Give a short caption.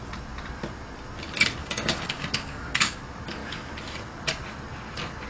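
Irregular sharp clicks and clacks, some single and some in quick clusters, over a faint steady low hum.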